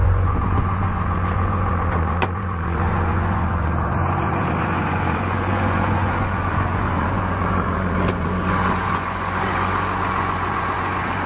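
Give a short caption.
A Cummins 5.9-litre inline-six turbodiesel in a 1999 Dodge Ram 2500, idling steadily.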